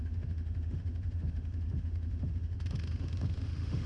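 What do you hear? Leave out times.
ATV engine running steadily with a deep, even hum.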